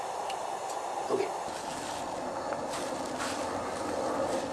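Soft scraping and rustling as plastic-gloved hands push raw ground meat off a foam tray into a stainless steel bowl, over a steady background hiss.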